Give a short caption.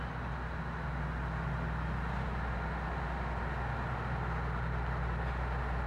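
Engine of the PS-00.M/b no. 31 rail maintenance vehicle running as it approaches slowly, a steady low drone that grows gradually louder.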